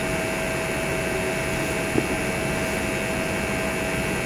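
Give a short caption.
TIG welding arc on a sanitary pipe flange.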